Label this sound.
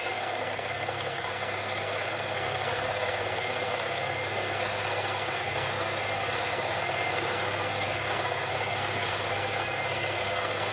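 milling machine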